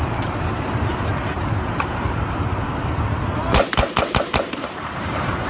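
A rapid volley of about six handgun shots fired by police officers in under a second, about three and a half seconds in, over a steady noisy outdoor background.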